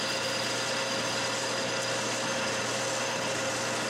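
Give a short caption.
Metal lathe running at 600 RPM while an Iscar carbide cutoff insert parts off a 7/8-inch aluminium bar under power feed: a loud, steady machine whine with the noise of the cut.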